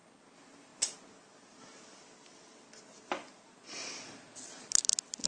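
A handheld photosensitive stamp tapped down onto paper on a tabletop: a couple of single light knocks, then a quick cluster of sharp clicks and a soft rustle from the stamp and paper being handled near the end.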